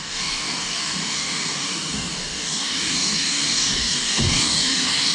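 Micro FPV quadcopter's small brushless motors and 2.5-inch ducted propellers whining as it hovers, the pitch wavering as the motors keep adjusting. It starts with a brief loud burst.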